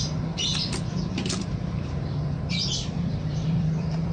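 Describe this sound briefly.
Small birds chirping: short high chirps coming irregularly throughout, over a steady low hum.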